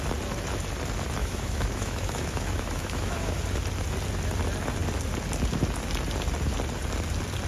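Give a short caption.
Heavy rain pouring down and splashing on hard ground: a steady, even hiss with a low rumble underneath.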